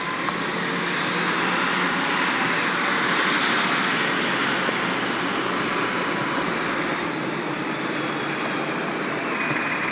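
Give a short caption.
Military vehicles, a heavy tactical truck and Humvees, driving past on a road.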